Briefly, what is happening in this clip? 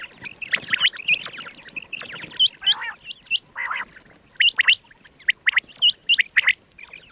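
Common quail calling over and over: quick runs of short, sharp notes with brief pauses between the runs.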